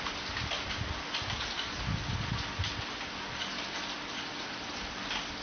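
Steady rain falling, with scattered individual drops ticking sharply on nearby surfaces.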